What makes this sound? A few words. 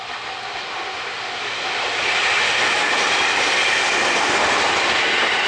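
train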